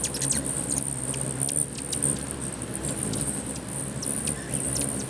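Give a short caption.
A swarm of hummingbirds at a feeder: a constant hum and flutter of wings with a steady high whine and many quick, high chirps.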